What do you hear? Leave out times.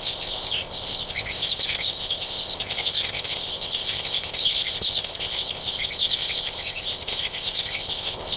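A flock of sparrows chirping, with many short, high chirps overlapping without a break.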